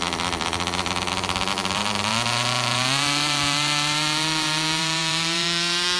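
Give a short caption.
PAW 1 cc twin ball-raced model diesel engine turning a 7x4 nylon propeller, first running at a lower speed with a less even note.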